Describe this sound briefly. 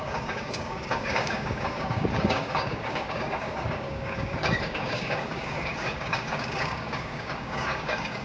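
Steady rumble and hiss of outdoor background noise, with faint scattered clicks.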